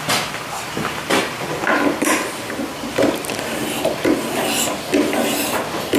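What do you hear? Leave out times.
A 1000-grit sharpening stone on the guide rod of a clamped knife-sharpening system, stroked back and forth across a steel blade's edge.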